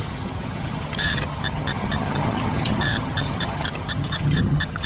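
A rapid, regular high-pitched ticking, about three to four ticks a second, starting a little over a second in. A low rumble of handling or wind noise builds under it in the last two seconds.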